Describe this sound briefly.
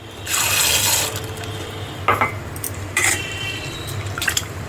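Water pouring and sloshing over grain being rinsed in a steel pot, with several sharp clinks of steel utensils that ring briefly.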